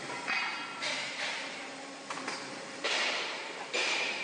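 Pneumatic clamp cuber for concrete blocks at work: a series of sharp mechanical clanks and knocks, about six in four and a half seconds, as the clamp and pushers shift hollow concrete blocks on the steel table. The loudest two come about three and four seconds in.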